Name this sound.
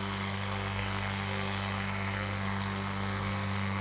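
tractor engine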